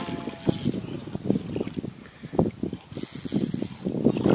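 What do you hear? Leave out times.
Wind buffeting the microphone over water lapping against shoreline rocks, with irregular small knocks and rustles throughout.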